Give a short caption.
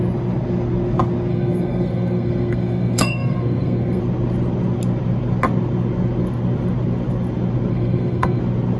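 Steady low hum of kitchen machinery, with about five sharp light clicks and clinks spread through it.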